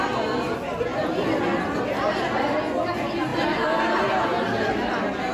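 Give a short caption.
Crowd chatter: many people talking at once in a steady babble of overlapping voices.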